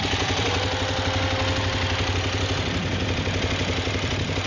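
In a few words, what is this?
motorcycle exhaust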